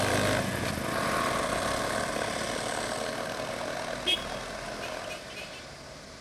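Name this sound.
bus engine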